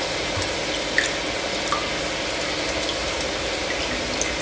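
Water dripping as soaked urad dal vadas are squeezed out by hand: a few faint, scattered drips over a steady background hum.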